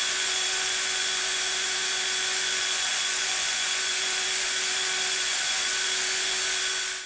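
Loud, steady machine-like noise with a few held tones in it, unchanging until it cuts off abruptly near the end.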